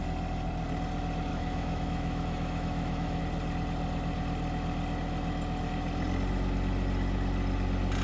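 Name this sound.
tractor engine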